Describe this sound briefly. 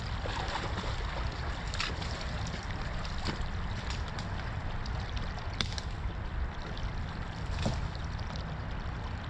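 Shallow creek water running and trickling over mud and debris, with scattered small ticks, over a steady low rumble.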